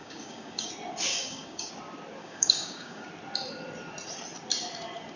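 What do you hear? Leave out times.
Eating sounds from someone eating instant chicken noodles: a handful of short, sharp clicks and smacks.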